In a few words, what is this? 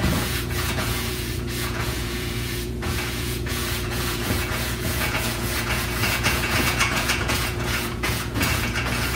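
paintbrush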